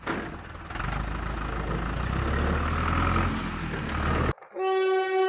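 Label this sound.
horn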